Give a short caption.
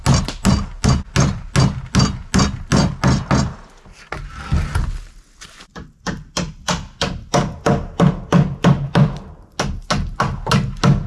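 Hammer driving nails into wooden planks.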